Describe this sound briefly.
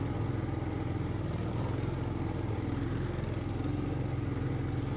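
Trailmaster Hurricane 200X mini bike's single-cylinder four-stroke engine running steadily at an even pitch.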